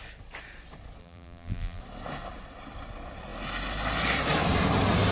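Mahindra Thar driving through a shallow river crossing: its engine drones low and grows louder as it approaches. From about three and a half seconds in, the tyres throw up a loud, rising rush of splashing water.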